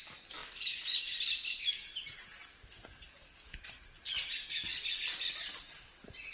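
Amazon rainforest insects drone steadily on one high note, with bursts of chirping calls coming in twice and again near the end.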